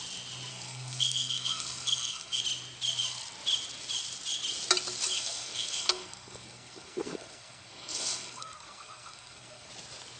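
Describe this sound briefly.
Plastic bags and cooking gear being taken out of a backpack and set down on stony ground.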